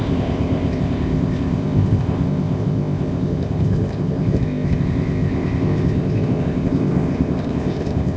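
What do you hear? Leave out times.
A car engine and road noise heard from inside the cabin while driving.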